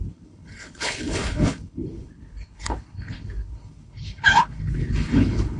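A domestic cat meowing twice, with short downward-curving meows about four and a half seconds in and again near the end. Brief soft rustling noises come before the meows.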